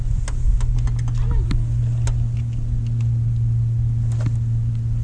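Steady low hum of a boat's electric trolling motor, with scattered light clicks and taps.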